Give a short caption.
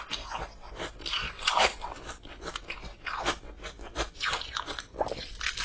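Close-miked crunching and chewing of crumbly blue-dyed ice bitten off a frozen block: a continuous run of crackly crunches, with several louder bites among them.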